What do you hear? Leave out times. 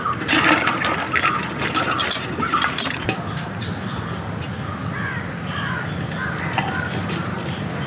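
Village yard ambience: a steady high insect drone with crows cawing.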